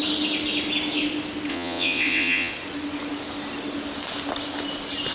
Parco del Roccolo, Parabiago, il Roccolo
il roccolo (giugno 2003)